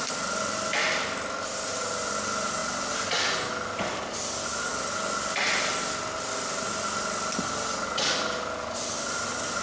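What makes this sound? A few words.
swinging bowl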